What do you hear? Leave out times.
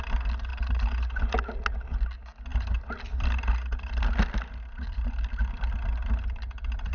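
Mountain bike riding down a rocky dirt singletrack: tyres crunching over gravel and dirt, with frequent sharp knocks and rattles from the bike over rocks and roots. A heavy steady wind rumble on the action-camera microphone runs underneath.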